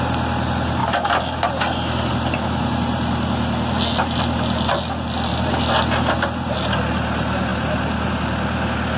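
Backhoe loader's diesel engine running steadily while the rear bucket digs into soil, with several sharp knocks and clunks from the bucket and arm between about one and six and a half seconds in.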